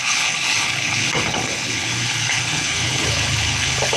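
Cubed chicken sizzling in oil in a non-stick frying pan as the pan is tossed, with one sharp knock about a second in as the pan comes back down on the gas stove grate, and a few lighter clicks later. A low hum sits under the sizzle after the knock.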